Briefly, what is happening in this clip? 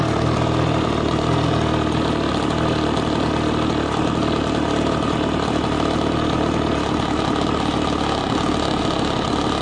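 OS 25FX two-stroke glow engine on a model airplane, swinging a 9x6 propeller.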